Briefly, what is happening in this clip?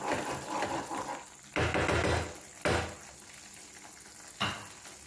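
Wooden spatula stirring and scraping a thick masala paste in a non-stick kadhai.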